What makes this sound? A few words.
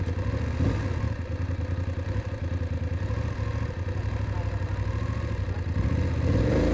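motorcycle engine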